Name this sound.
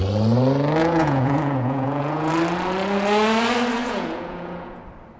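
car exhaust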